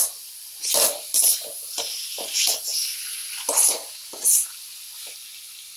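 Perforated metal spatula scraping and knocking against a metal kadhai while stirring chunks of potato and pointed gourd through a thick masala: about ten sharp strokes over four and a half seconds, then the stirring stops.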